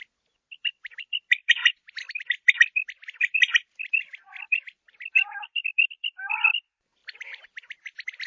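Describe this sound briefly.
Common quail calling.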